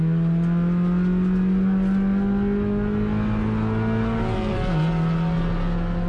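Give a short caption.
Race car engine under hard acceleration, its revs climbing and dropping sharply at two quick upshifts.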